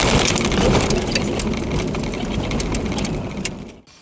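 A vehicle driving across a wooden-plank bridge deck: tyres rumbling over the boards, with many sharp knocks and clatters from the planks. The sound stops abruptly just before the end.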